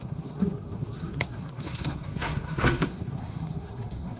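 A boat engine idling steadily, with rubbing and knocking from the phone being handled against clothing; the rubbing is loudest about three seconds in.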